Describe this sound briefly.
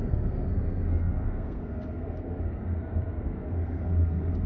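Car driving along a street, heard from inside the cabin: a steady low rumble of engine and tyre noise.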